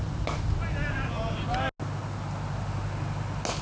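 Wind buffeting the microphone in a steady low rumble, with a sharp knock about half a second in as the cricket ball meets the bat, and another knock near the end. Faint voices call out before the sound cuts out for an instant in the middle.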